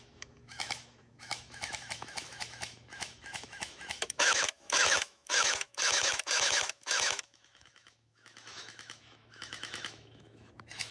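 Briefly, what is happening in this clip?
Electric gel ball blasters firing.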